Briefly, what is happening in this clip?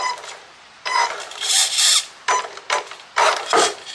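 Tamiya M-06 RC car's electric motor and gear drive whirring in about eight short throttle bursts, several beginning with a brief whine, tyres scuffing on a wooden floor.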